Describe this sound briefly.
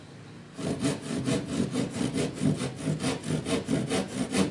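Hasston Prohex 16-inch hand saw cutting through a piece of wood with quick back-and-forth strokes. The sawing comes in three runs.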